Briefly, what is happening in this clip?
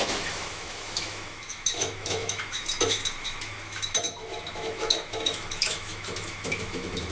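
Adjustable wrench clicking and clanking against the metal pipe fittings of a well pressure tank while working a pressure switch loose from its pipe, in irregular knocks and scrapes.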